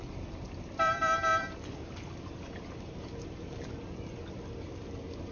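A horn gives three short toots in quick succession about half a second in, over the steady low rumble of a passing fast passenger ferry.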